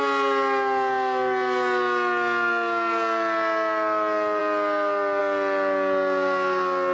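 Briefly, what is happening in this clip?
Sentry 40V2T rotating dual-tone outdoor warning siren sounding the alert tone of a test, its two ports giving a chord.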